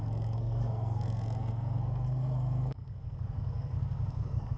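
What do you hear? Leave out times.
CF Moto ZForce 800 side-by-side's V-twin engine running close up as the machine drives over rough snowy ground, with occasional rattles of the body.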